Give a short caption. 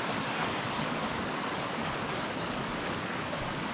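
Steady rushing of flowing water, an even, unbroken hiss.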